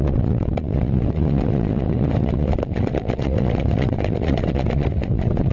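Heavy wind buffeting the camera microphone during a tandem skydive descent: a loud, steady low rumble with frequent crackles.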